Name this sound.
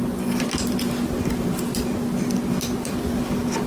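hand tools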